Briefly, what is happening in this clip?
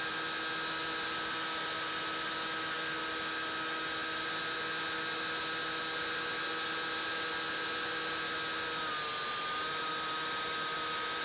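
Bixler 3 model plane's brushless electric motor and pusher propeller running at a steady high-pitched whine, with steady wind hiss.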